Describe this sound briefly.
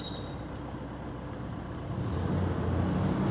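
Street ambience with a steady low hum.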